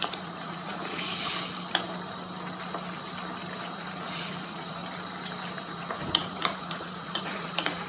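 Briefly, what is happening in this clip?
Tomato sauce with chicken and seafood simmering and bubbling in a wide pan, with a wooden spoon stirring and now and then clicking against the pan. A brief hiss rises a few times and a steady low hum runs underneath.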